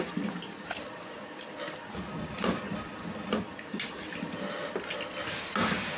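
A wooden spoon stirring thick, wet curry in an aluminium pot, with squelching and irregular light knocks of the spoon against the pot. A sharp, louder knock comes near the end.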